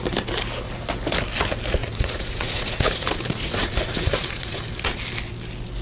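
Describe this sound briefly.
Foil wrappers of 2017 Panini XR Football card packs being crinkled and torn open by hand.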